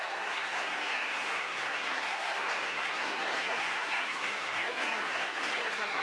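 Audience applauding steadily, with a few voices among the clapping.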